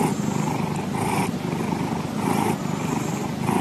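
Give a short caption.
Domestic cat purring steadily and faintly.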